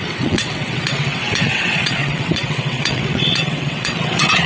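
Hand hammer striking a steel chisel blade on an anvil, sharp metal-on-metal blows in a steady rhythm of about two a second.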